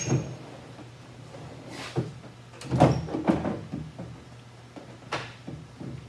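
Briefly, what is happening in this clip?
Scattered knocks and clunks of removable T-top roof panels being handled and set into a 1969 Corvette's roof.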